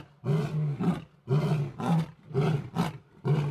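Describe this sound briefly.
Lions giving a territorial roaring bout. It opens with several long, deep roars.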